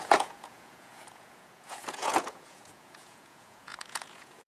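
Plastic packaging crinkling and rustling in short bursts, three times, as bagged and blister-packed brake parts are handled.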